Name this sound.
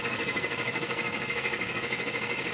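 hydraulic press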